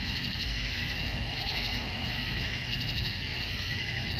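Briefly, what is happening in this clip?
Chorus of night insects trilling steadily, faint and high-pitched, with no firework bangs.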